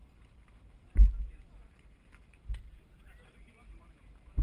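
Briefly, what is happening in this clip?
Wind and handling noise on a bicycle-mounted camera as the bike is wheeled over brick paving.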